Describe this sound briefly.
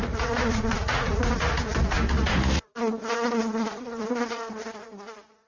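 Several DJI Avata 2 drones' ducted propellers buzzing, with a wavering pitch as they hover low and settle onto the ground.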